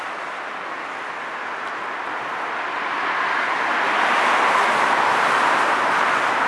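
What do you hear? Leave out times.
Road traffic passing close by.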